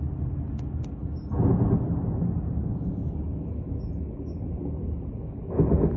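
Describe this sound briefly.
Three loud bursts of distant weapons fire over a steady low rumble.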